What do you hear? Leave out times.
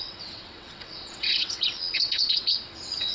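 Caged blue-headed robin singing: short phrases of rapid, high chirps and downward-sweeping notes, repeated again and again with brief pauses between them.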